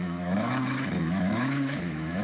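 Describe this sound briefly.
Dirt bike engines revving across a string of short clips, the pitch rising and falling again and again as the throttle is worked. The sound breaks off at each cut.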